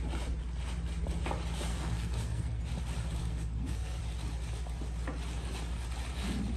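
Soft rustling and small clicks of a gift box and cloth pouch being handled and opened, over a low steady hum.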